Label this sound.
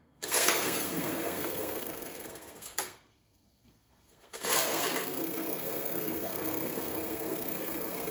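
outboard motor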